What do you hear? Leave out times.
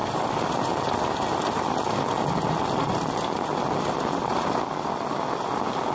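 Heavy rain falling steadily on roofs and a paved street, an even hiss.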